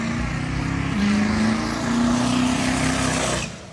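Jelibuilt race truck's 7.3L Powerstroke turbo-diesel V8 at full throttle on a drag-strip launch. It rises in pitch, dropping back twice as it shifts gears, and falls away sharply near the end as it pulls down the track.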